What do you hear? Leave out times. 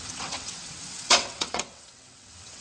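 Cornflour-coated potato sticks deep-frying in hot oil in a kadai: a steady bubbling sizzle with scattered crackles, the sound of raw fries just added to hot oil. A few sharp clicks stand out.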